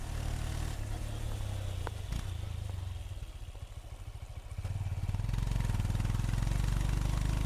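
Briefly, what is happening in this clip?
Honda CB200X single-cylinder engine and exhaust on the move, the note rising and falling as the throttle is opened and eased.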